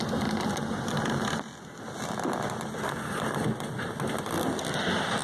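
Rushing wind and handling noise on a phone's microphone, with many scattered crackles and knocks; it drops suddenly about one and a half seconds in, then builds again.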